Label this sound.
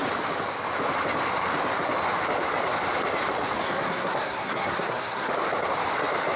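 train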